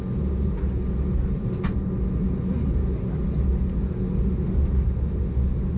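Cabin noise of an Embraer ERJ-190 taxiing: a steady low rumble from its turbofan engines at taxi power. A faint short click comes about one and a half seconds in.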